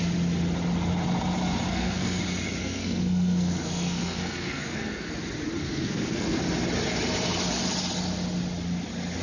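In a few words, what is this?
train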